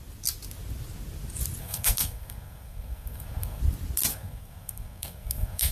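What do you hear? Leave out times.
Small wood campfire crackling.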